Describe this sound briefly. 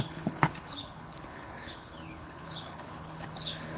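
Hooves of a mare and her day-old foal stepping about on a sandy paddock, an irregular run of knocks and thuds.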